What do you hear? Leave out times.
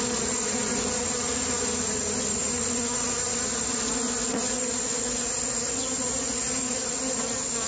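A swarm of honeybees humming steadily in a dense cluster as it moves into a wooden hive box.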